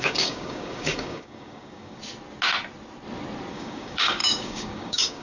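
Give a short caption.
A small spoon clinking and tapping on a ceramic bowl as seasonings are spooned onto raw fish pieces: about a dozen sharp clinks in loose clusters, over a faint hiss.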